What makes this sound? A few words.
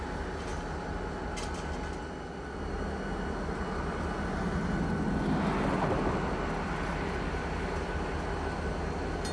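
diesel locomotive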